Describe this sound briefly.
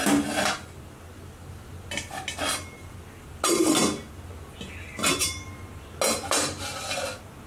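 Stainless steel lid being put down and rattled on a metal cooking pot.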